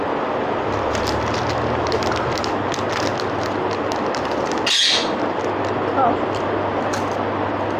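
A pet parrot gives one short, harsh squawk about halfway through, the loudest sound here, over a steady background hiss. Before it come faint, scattered clicks.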